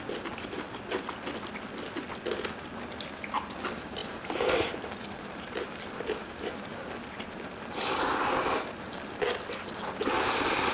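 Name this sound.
noodle slurping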